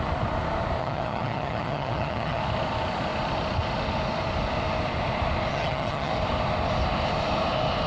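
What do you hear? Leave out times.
Diesel engines of a New Holland combine harvester and a John Deere tractor running steadily at harvesting work.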